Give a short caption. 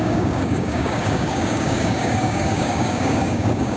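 Steady engine and tyre noise heard from inside a vehicle cruising on a highway, a low, even drone.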